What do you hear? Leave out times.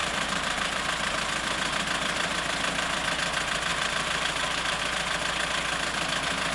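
Compact tractor engine running steadily while its PTO drives the hydraulic pump that works a three-point-hitch backhoe digging soil.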